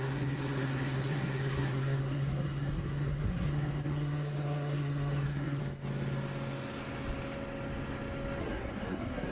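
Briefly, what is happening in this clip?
Fire engine's engine running its water pump.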